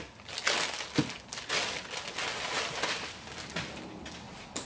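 Clear plastic bag crinkling and rustling in uneven bursts as it is pulled off a foam model jet's fuselage, with a sharp tap about a second in.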